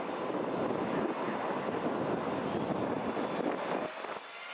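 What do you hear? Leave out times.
Boeing 777X's twin GE9X turbofans, loud and steady as the airliner flies a display pass overhead.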